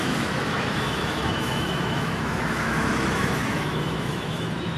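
Butter sizzling steadily on a hot charcoal-fired tandoor grill as a buttered dabeli bun toasts, over a steady low street hum.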